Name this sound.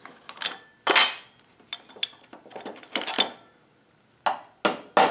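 hammer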